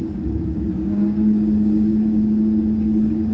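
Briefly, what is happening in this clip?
General Electric GE90-115B turbofan on a Boeing 777-300ER spooling up during engine start, heard from inside the cabin.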